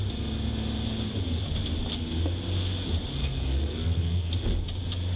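Aluminium boat under way through choppy sea, its engine running in a steady low drone with a thin high whine over it.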